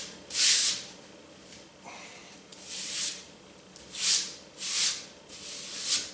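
Hands rubbing primed canvas down onto a self-adhesive foam board, a run of short dry swishes of palm on fabric, about seven at an uneven pace.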